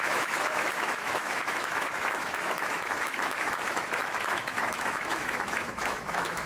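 Audience applauding at the close of a piece: steady, dense clapping from many hands.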